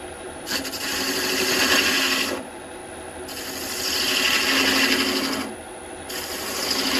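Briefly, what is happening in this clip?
Turning tool cutting a spinning birch blank on a wood lathe.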